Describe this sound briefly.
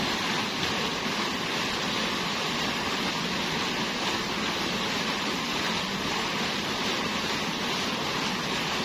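Pumped water gushing out of a large outlet pipe and splashing into a concrete tank: a loud, steady rushing.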